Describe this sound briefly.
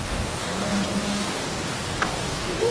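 Storm on the film's soundtrack: steady heavy rain over a continuous low rumble of thunder.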